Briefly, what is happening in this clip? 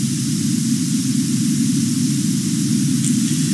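Steady hiss of background noise, like static, with no other events.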